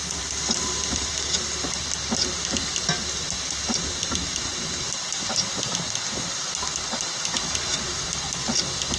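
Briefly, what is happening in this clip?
6-inch scale Samson miniature steam traction engine ticking over slowly.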